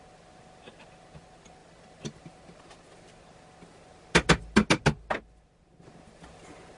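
An aluminum plate being handled and seated on an MDF fixture: a few faint taps, then a quick run of about six sharp knocks about four and a half seconds in, and one more click near the end.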